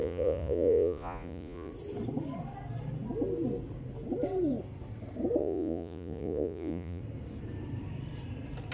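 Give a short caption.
Sialkoti high-flyer pigeons cooing over and over in a wire-mesh loft.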